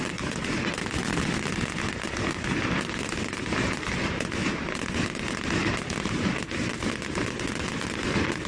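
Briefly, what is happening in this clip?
Fireworks display in a rapid, continuous barrage: aerial shells bursting with bangs and dense crackling, overlapping without pause.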